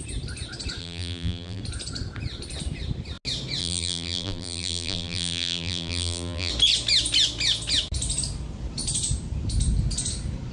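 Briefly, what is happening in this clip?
Indian grey hornbill calling.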